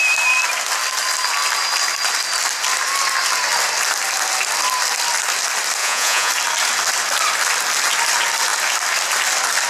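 Audience applauding steadily, with scattered cheers and shouts over the clapping.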